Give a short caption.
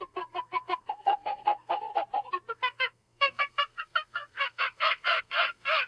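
Crackin' Up Coco Monkey plush toy chuckling and chattering in baby-monkey sounds from its built-in speaker as it dances and spins.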